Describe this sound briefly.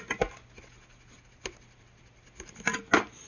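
An ABS plastic screwdriver-bit case being shaken with its bits held in clips. It gives a few scattered light clicks and knocks, irregularly spaced.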